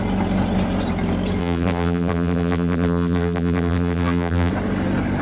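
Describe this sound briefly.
Diesel engine of heavy construction machinery.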